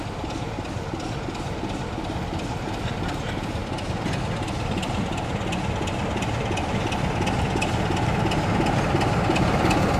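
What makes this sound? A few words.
diesel locomotive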